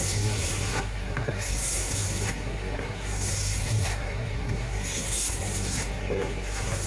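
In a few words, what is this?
whetstone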